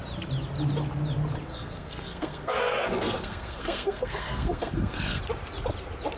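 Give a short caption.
Chickens clucking.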